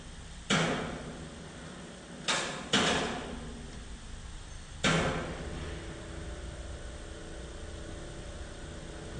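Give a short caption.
Heavy steel parts clanking in a metal fabrication shop.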